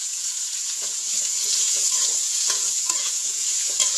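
Sliced onions frying and sizzling in hot oil in a heavy metal kadai, being stirred with a flat metal spatula that scrapes and clicks against the pan several times. The onions have just been salted and are being sautéed until soft.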